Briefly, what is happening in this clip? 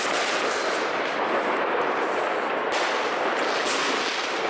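Fireworks and firecrackers going off in a dense, continuous crackle of bangs, too fast and overlapping to count.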